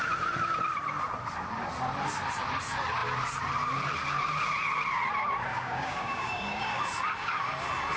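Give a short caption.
Car spinning doughnuts, its tyres squealing in one long, wavering screech that drifts up and down in pitch, with the engine revving underneath.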